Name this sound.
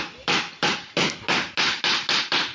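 knocking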